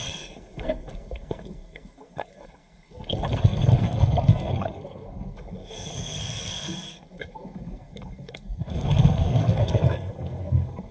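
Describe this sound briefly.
A scuba diver breathing through an open-circuit regulator underwater, heard through the camera housing. Each breath is a short hiss of the inhale.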